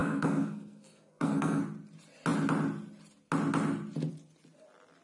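Pliers knocking lightly on the plastic body of an LED bulb, four sharp knocks about a second apart, each ringing briefly. The taps are meant to loosen the bulb's diffuser dome.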